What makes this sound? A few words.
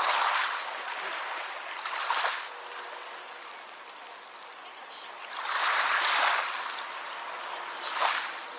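ocean waves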